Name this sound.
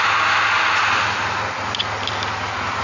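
motorcycle engine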